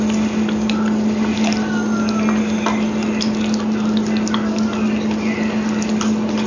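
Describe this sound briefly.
A dog licking and smacking peanut butter off a spoon: irregular wet clicks and smacks of tongue and mouth, over a steady low hum.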